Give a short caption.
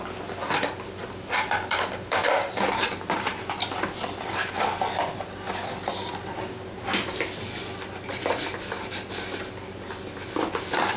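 Irregular plastic clicks, taps and cardboard rustling as a GoPro Hero 5 camera, still fixed to its packaging mount, is turned and pulled at to free it.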